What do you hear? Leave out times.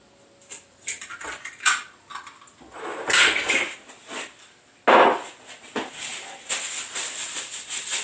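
Eggs being cracked against a stainless steel mixing bowl.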